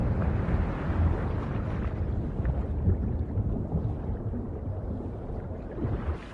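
Swamp water sloshing and washing in a low, muffled rumble, easing off toward the end.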